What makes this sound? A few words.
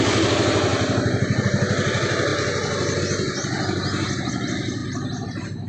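vehicle engine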